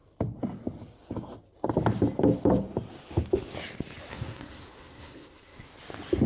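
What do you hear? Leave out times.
Hinged cab air filter cover on a John Deere 8R being handled and swung shut.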